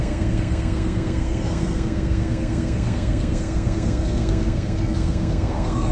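A cat's drawn-out yowl begins about five and a half seconds in, rising in pitch and then held: the threat call of a cat in a standoff with another cat. Under it runs a steady low rumble with a faint hum.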